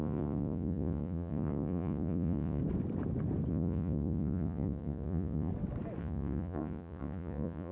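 Wind buffeting the microphone on the water, with faint voices in the background and a couple of brief knocks.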